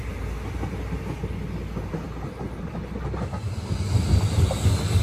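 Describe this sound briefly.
Renfe Civia class 463 electric multiple unit pulling away, its traction motors whining and rising in pitch over wheel and rail noise.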